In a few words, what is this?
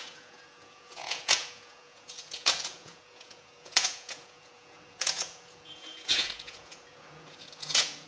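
artichoke leaves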